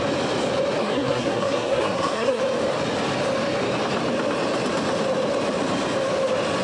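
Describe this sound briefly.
Double-stack intermodal freight train cars rolling past at close range: a loud, steady rumble and clatter of wheels on rail, with a steady tone that wavers slightly running through it.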